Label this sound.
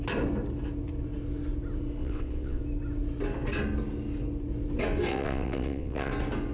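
crow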